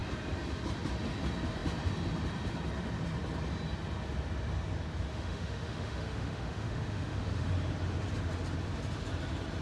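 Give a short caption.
Cars of a mixed-manifest freight train rolling past: a steady rumble of steel wheels on the rails, with faint high tones running through it.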